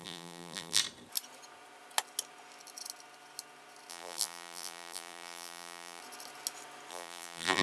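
Scattered light clicks and taps as carbon-fibre drone frame plates and small spacers are handled and fitted together, over a faint steady hum.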